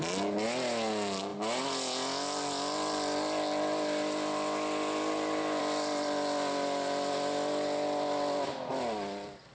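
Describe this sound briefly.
BMW E30 3 Series rally cars driven hard one after another, engines climbing in pitch through the revs and dropping back at each gear change or lift.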